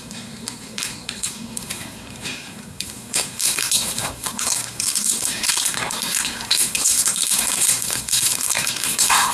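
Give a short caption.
Crinkly plastic wrapping being peeled and torn off an LOL Surprise Boys ball.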